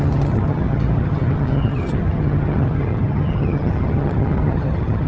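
Steady low background rumble of ambient noise. A few faint, short, high falling chirps come through it, with a light tick about two seconds in.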